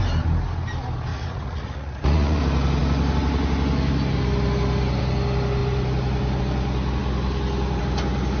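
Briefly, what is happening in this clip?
Heavy diesel engine of earth-moving machinery, running loud and low and rising and falling with load.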